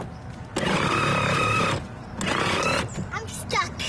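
Electric ride-on toy truck's small motor and gearbox whining as it drives, in two spurts with a short pause between.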